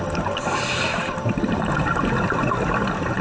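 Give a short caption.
Scuba diver breathing through a regulator underwater.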